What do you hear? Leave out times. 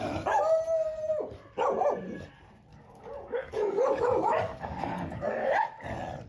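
A dog barking and yelping behind a metal gate in three bouts, with one drawn-out note early in the first bout. She is barking at her returning owner as at a stranger.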